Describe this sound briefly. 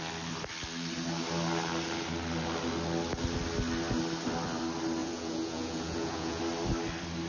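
Pressure washer spraying a hiss of water onto the bare steel of a chemically stripped car body shell, rinsing off the loosened paint and rust residue, over the steady drone of the pressure washer's engine.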